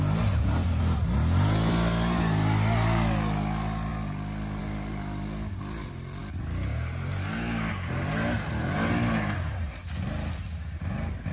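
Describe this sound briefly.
ATV engines revving hard and easing off in repeated surges of throttle.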